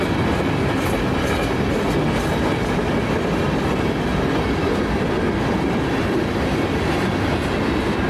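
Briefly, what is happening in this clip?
Freight train cars rolling past, steel wheels clattering steadily over the rails.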